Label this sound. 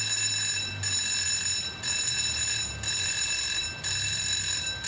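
crossing bell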